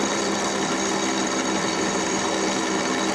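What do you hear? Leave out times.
Electric sail winch running under load to hoist the mainsail.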